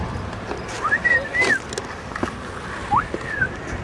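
Clear whistled notes that glide up to a high held pitch and back down, in two short phrases about two seconds apart, with a couple of light clicks.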